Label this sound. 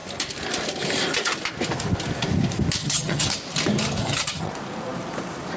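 clicking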